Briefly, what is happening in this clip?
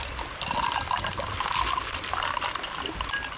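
Water pouring and trickling over a steady hiss.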